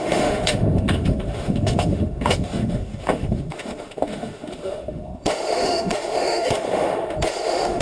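Two rifle shots right at the start, then shuffling and handling noise with faint clicks. From about five seconds in, seven 9mm Glock pistol shots about two every second, several followed by steel targets ringing.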